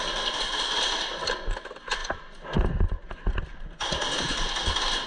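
Footsteps and gear knocking as an airsoft player moves quickly around the cubicles, with one loud thump a little past halfway, over a steady background hiss.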